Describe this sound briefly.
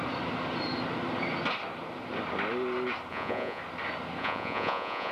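An excavator with a grapple working a heap of demolition scrap steel: steady machine noise with scattered metallic knocks. Short stretches of indistinct talk come and go.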